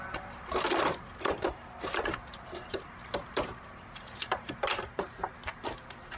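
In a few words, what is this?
firewood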